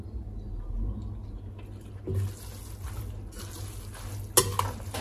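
A metal spoon scraping and clinking against a glass mixing bowl as rice vermicelli is tossed with dressing. There are soft scrapes and squelches, and a sharp clink a little past the middle.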